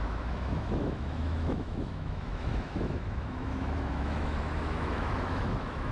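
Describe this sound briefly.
Highway traffic going by: cars and pickups passing with engine and tyre noise.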